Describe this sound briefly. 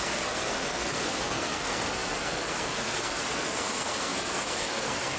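Steady rush of river water, with a faint high whine from the RC excavator's electric motors starting and stopping several times as the arm works.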